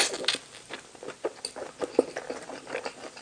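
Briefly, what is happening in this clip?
A person chewing and biting mouthfuls of tteokbokki and pizza: a run of small sharp mouth clicks, with several louder noisy stretches of chewing along the way.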